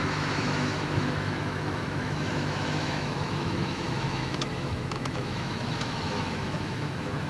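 Car engine and road noise heard from inside the cabin while driving slowly: a steady low hum, with a few faint clicks about five seconds in.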